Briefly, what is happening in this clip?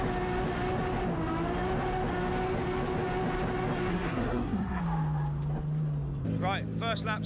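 Drift car's engine held at high, steady revs.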